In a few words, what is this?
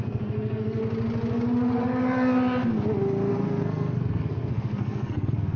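scooter engine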